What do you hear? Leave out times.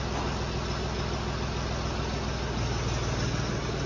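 Zetor 3011 tractor's diesel engine running steadily, its low note shifting a few times.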